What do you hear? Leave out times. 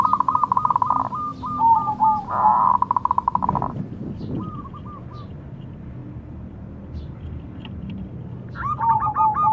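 Zebra dove (perkutut) cooing.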